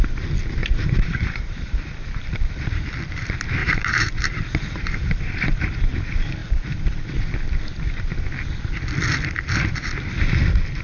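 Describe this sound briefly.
Skis ploughing through deep fresh powder, with irregular swishing and rustling that swells and fades with each turn.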